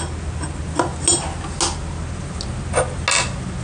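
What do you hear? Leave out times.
Scattered metal clinks and knocks as a wrench and small compressor pump parts are handled and set down on a stone surface.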